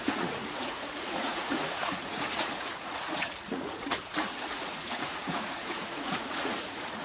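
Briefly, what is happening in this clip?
Seawater lapping and sloshing against concrete harbour steps and a seawall, with frequent small, irregular splashes.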